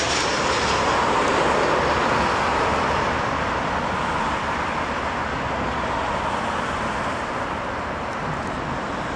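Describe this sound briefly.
Jet airliner's engines passing low overhead on final approach.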